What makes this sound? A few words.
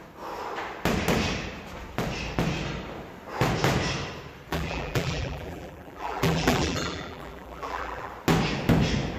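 punching bag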